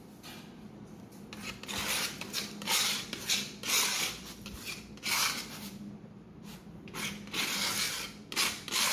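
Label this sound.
adhesive spreader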